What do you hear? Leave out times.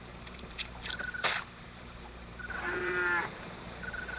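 Cattle lowing in the background.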